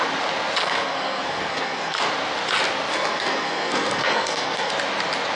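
Sharp clicks and knocks of a model jet part being handled and set against a workbench: about four louder ones spread through, with lighter ticks between, over a steady background hiss.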